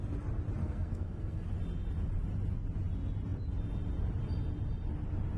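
Bus running on the road: a steady low engine drone with road noise.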